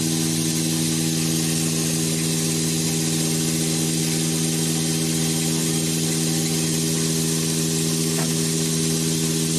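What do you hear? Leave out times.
CNC nesting router running with no cut under way: a steady hum of several low tones under a constant hiss, unchanging throughout.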